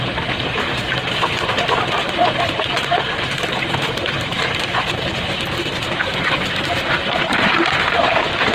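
Doves cooing in the background with short repeated notes, while a mud crab is handled and tied with plastic strips, giving small scattered clicks and rustles. About seven and a half seconds in comes a louder crackling clatter.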